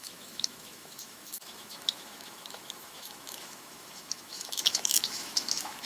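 Gloved fingers pressing soft yakgwa dough into a hand mold and working it back out: faint scattered clicks and soft sticky rustles, with a denser run of small clicks and rustling about four and a half seconds in as the dough comes away from the mold.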